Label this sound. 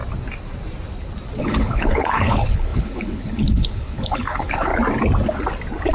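canoe paddle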